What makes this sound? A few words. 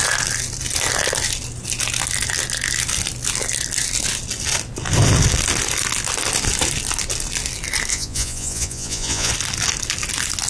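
plastic toys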